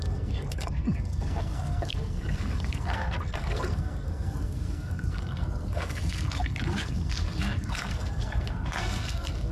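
Water splashing and sloshing in short, irregular bursts over a steady low rush, with one sharp knock about a second in.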